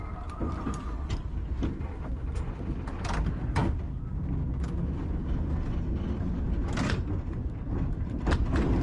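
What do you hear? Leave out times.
Two-axle museum tram under way.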